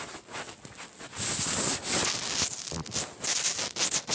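Rustling and scuffing: a quick, irregular run of crackles and brushes that grows busier about one and a half seconds in.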